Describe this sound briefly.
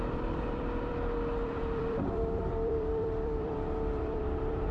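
Ferrari 812 GTS's naturally aspirated 6.5-litre V12 through a Novitec exhaust, heard from inside the car at motorway speed over road and wind noise.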